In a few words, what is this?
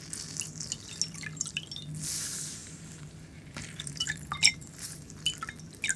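dripping water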